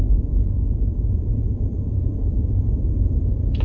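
Steady low rumble inside a parked vehicle's cab, with a single click near the end.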